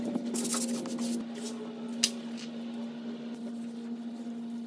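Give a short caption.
Workshop handling sounds: plywood panels and blue masking tape being laid out and taped together, with scattered clicks, taps and tape noises.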